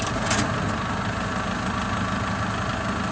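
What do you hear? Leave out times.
Kubota DC-105X rice combine harvester's diesel engine running under load as the machine crawls through mud.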